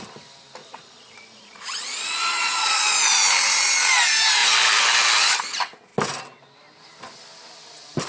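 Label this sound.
circular saw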